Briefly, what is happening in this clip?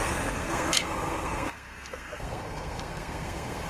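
Cooking sounds in a small camper: knocks and clicks of pans and gear being handled.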